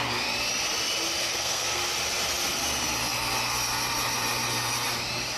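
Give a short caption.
Electric miter saw starting abruptly and running at full speed with a high whine as its blade is brought down through a wooden board.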